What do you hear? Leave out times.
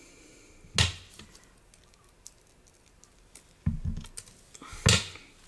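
Craft scissors and a small paper piece handled on a cutting mat.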